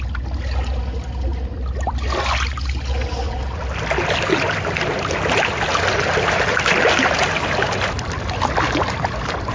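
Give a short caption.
Small waves lapping and splashing over shoreline rocks, picked up by a phone's microphone, swelling and ebbing.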